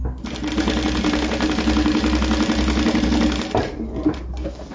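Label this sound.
sewing machine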